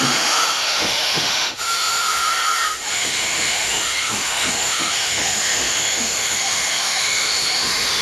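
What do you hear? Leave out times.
Electric power tools working the steel of a truck chassis: a drill boring holes through the chassis rail and an angle grinder cutting steel plate. The result is a continuous high, whining grind that changes character several times.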